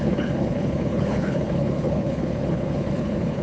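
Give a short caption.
Caterpillar C13 ACERT inline-six diesel engine of a NABI 40-SFW transit bus, heard from inside the bus, running steadily.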